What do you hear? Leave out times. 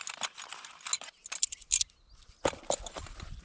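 Metal tent pegs clinking and jangling against each other as they are handled and taken out of a zippered case: a string of short, light metallic clicks.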